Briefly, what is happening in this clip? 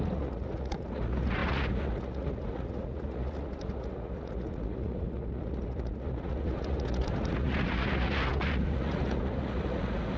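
Wind buffeting the microphone of an action camera on a moving bicycle.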